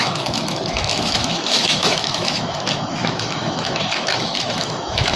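Thin plastic bag being untied by hand at its knotted neck: irregular crinkling and rustling of the plastic with small clicks throughout.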